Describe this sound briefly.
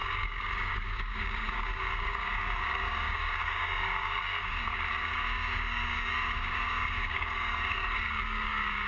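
A BMW R 1200 GS boxer twin engine running on the move at moderate revs, its pitch rising and falling gently as the throttle changes, under a steady rush of wind noise.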